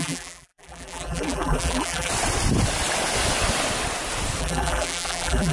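Steady wind buffeting the microphone over surf washing on a beach. The sound drops out briefly about half a second in, then the even rush of wind and waves carries on.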